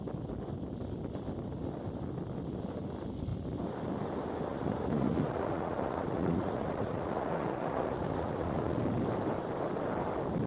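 Wind buffeting the microphone of a camera on a moving BMW F800GS motorcycle, with the bike's running mixed in underneath. The rush grows louder about three and a half seconds in.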